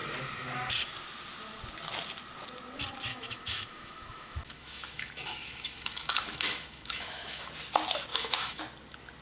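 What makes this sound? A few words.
pouring water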